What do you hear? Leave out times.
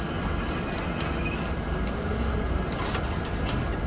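Scania N230UD double-decker bus under way, heard from inside the upper deck: a steady low rumble of the diesel engine and tyres, with scattered light rattles and clicks.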